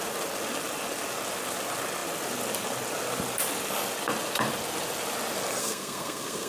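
Chicken pieces frying gently in oil with onions in a pan: a steady soft sizzle, with a few light clicks about halfway through.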